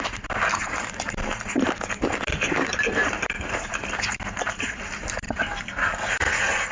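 Close-miked hand-eating sounds: fingers tearing chicken and squishing curry-soaked rice on a glass plate, and wet chewing and lip smacking, as a run of short irregular clicks with one sharper click about two seconds in.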